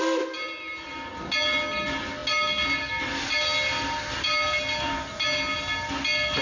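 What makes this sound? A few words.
steam locomotive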